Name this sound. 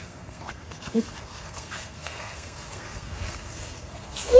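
ambience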